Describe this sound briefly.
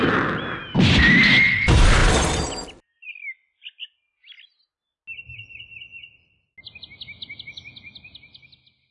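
Bird chirping and fast trills in short phrases with silent gaps between them, repeating as a loop.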